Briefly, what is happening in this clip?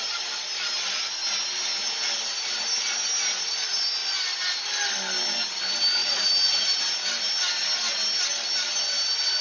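Electric angle grinder with a carving disc cutting into wood: a continuous high motor whine that dips and rises in pitch as the disc is pressed into the wood and eased off, over a steady rasping of wood being ground away.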